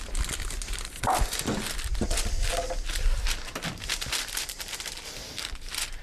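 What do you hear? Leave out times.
A sheet of paper crinkling and crackling as it is pressed and smoothed by hand around a steering wheel rim.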